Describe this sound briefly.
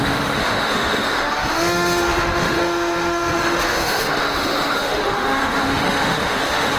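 Electric motor and pusher propeller of a HobbyKing Bixler 2 foam RC plane whining steadily, heard from a camera on board with wind noise rushing past.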